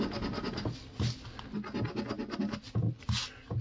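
Scratch-off lottery ticket coating being scraped off with the edge of a hand-held disc: a quick run of short, repeated scraping strokes that thins out near the end.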